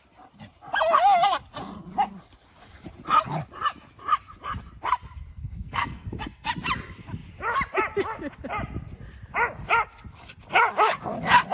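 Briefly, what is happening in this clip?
Several dogs barking and yipping as they play together, in quick runs of short barks with brief lulls between them.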